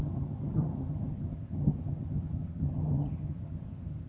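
Rolling thunder: a low rumble with deep booms about a second apart, fading toward the end.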